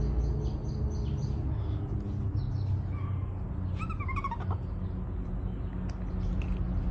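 A short, wavering, high chirping call about three and a half seconds in, with a fainter brief call near the end, over a steady low background rumble.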